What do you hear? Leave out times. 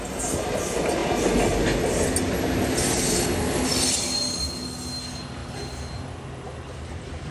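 A TasRail coal train passing close by.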